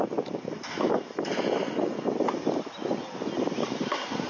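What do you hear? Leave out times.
Wind buffeting the microphone.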